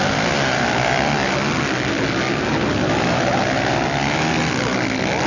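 A pack of motocross dirt bikes racing together, many engines revving up and down over one another in a loud, continuous buzz.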